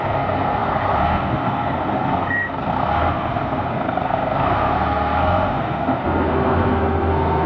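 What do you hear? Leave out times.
Steady running noise of heavy vehicles, a lumber truck and a loader, with a few short high beeps at irregular times.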